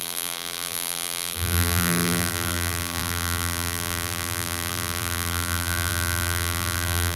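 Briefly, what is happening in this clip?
A vacuum cleaner switches on, its motor whine rising quickly to a steady pitch.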